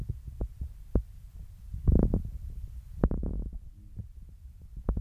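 Low rumble with irregular soft thumps and clicks, typical of handling noise on a handheld camera's microphone.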